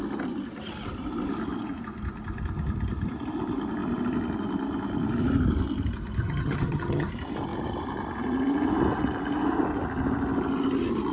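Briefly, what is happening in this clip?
Electric motor and geared drivetrain of a radio-controlled scale crawler truck whining as it crawls over obstacles.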